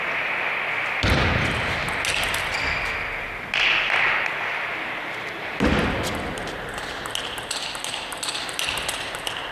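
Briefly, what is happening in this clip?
Table tennis rallies: a celluloid-type ball clicking sharply off the rackets and the table in quick exchanges, with a few heavier knocks.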